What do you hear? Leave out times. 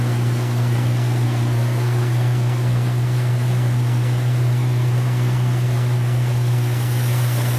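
Small boat's outboard motor running at a steady cruising speed: a constant low drone over a rush of water and wind noise.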